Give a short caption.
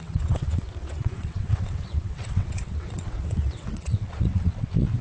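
Gray horse's hooves stepping on hay-strewn dirt: dull, irregular thuds as the horse shifts and turns in place.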